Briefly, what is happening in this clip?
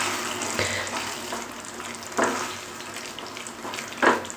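Onion gojju, chopped onions cooked down in oil with tamarind and chilli powder, sizzling faintly in a nonstick pan while it is stirred with a wooden spatula.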